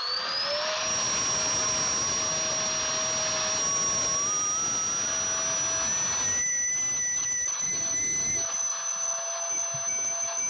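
Small handheld electric vacuum pump sucking the air out of a vacuum storage bag: its motor spins up to a steady high whine within about a second, a lower tone climbs in pitch midway, and the motor winds down and stops near the end.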